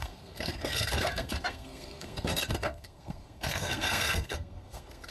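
Handling noise from a phone whose microphone is being rubbed by a hand or clothing while it is carried: irregular scraping and rubbing in several bursts, the longest about three and a half seconds in.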